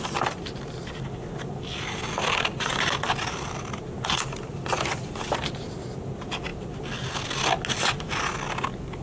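Scissors snipping slits into a square of cardstock, in short bouts of crisp cuts with pauses between.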